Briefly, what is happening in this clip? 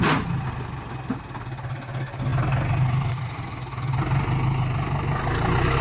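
Farm tractor's diesel engine running under load as it pulls a disc plough through the soil.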